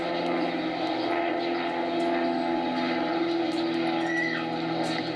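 A steady low hum with faint, scattered voices over it, and a short high call about four and a half seconds in.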